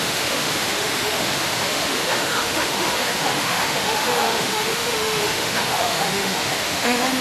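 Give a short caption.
Public walkway ambience.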